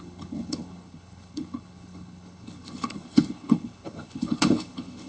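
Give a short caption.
Hand tools working on a small gearbox shaft on a bench: irregular small metal clicks and taps as circlip pliers are worked at the circlips holding the shaft's bearings.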